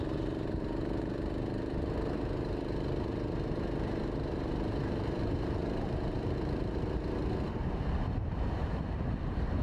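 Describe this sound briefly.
Go-kart engine heard on board at speed.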